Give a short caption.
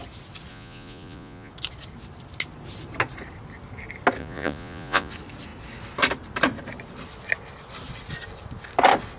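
Scattered sharp plastic clicks and knocks as the ignition coils and their wiring connectors are pushed back into place on a Smart ForTwo's three-cylinder engine.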